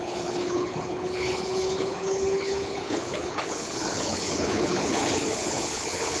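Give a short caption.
MTR M-Train electric multiple unit running at speed, heard from inside the carriage: a steady rumble of wheels on rail.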